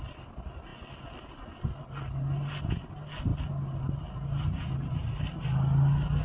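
A soapy yellow car sponge squeezed by gloved hands in thick suds, giving wet squelches and crackling foam several times. Under it runs a low steady hum, louder from about one and a half seconds in.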